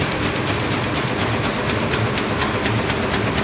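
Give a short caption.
MAN Roland 306 HOB six-colour perfecting sheetfed offset press running in production at 15,000 sheets an hour: a steady, loud mechanical clatter with a fast, even rhythm.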